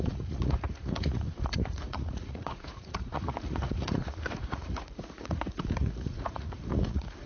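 Tennessee Walking Horse's hooves clip-clopping on a rocky dirt trail at her flat walk, a steady, even run of strikes several times a second.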